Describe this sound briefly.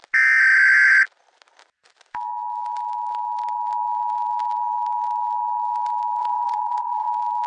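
Emergency Alert System broadcast signal: three short, loud bursts of shrill SAME header data tones.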